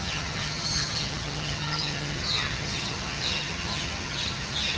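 Small birds chirping: short, high chirps repeating about every half second.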